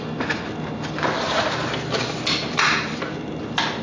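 Unpacking handling noise: paper and packaging rustling, with a handful of short sharp clicks and taps spread through it.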